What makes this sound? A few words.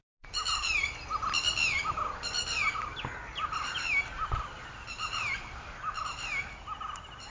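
bird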